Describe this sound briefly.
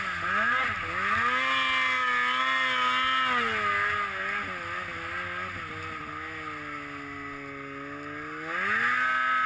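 Snowmobile engine under throttle while riding, its pitch rising and falling over and over as the throttle is worked.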